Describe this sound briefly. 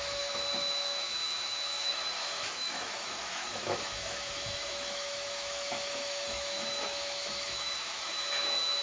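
Small electric blower motor running steadily with a high whine.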